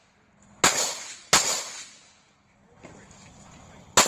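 Handgun shots: two shots about two-thirds of a second apart around a second in, then a quick pair near the end, each crack followed by a short echoing tail.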